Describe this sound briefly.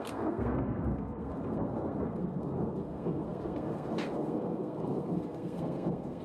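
Thunderstorm: thunder rumbling almost without pause over steady rain, with a few sharp ticks now and then.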